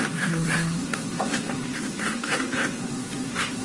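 Palette knife scraping and spreading oil paint on a paper test sheet: a run of faint, irregular scraping strokes as the paint is worked.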